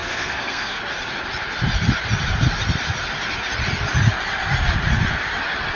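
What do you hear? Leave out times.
A large flock of gulls calling all at once, a dense, unbroken din of overlapping cries, with low rumbles coming and going.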